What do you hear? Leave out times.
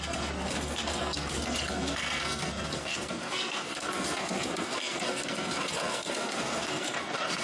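The Isuzu six-cylinder diesel engine of a 2006 John Deere 225C LC excavator running steadily, held at medium speed, the only speed it will run at because of electrical issues.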